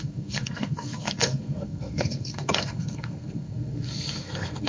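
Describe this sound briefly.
Baseball trading cards handled by hand: faint, irregular clicks and taps with light rustling as the cards are flipped and slid past one another, a few sharper snaps standing out.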